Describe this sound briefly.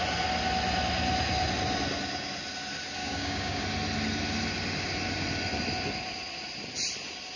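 A train passing close by on the line.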